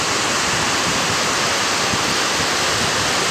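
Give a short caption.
Heavy rain pouring down, a loud steady hiss that does not let up.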